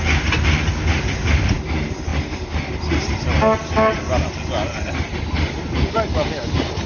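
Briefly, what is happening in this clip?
Foden steam wagon running on the road: a fast, even exhaust beat over a steady low rumble and hiss.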